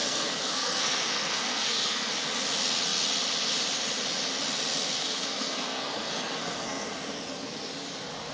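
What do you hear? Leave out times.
Single-engine Pilatus PC-12 turboprop running steadily as it taxis on the runway after landing.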